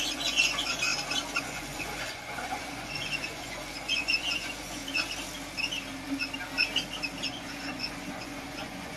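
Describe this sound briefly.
Steel crawler tracks of a bulldozer squealing over and over as it moves, over the low running of its diesel engine.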